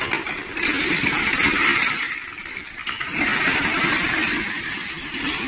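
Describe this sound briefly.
Plastic Lego bricks clattering as a storage box full of them is tipped over and emptied onto a wooden floor. It starts with some rustling and shuffling.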